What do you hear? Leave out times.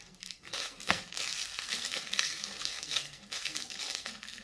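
Plastic packaging crinkling and crackling as small wrapped items are handled and unwrapped.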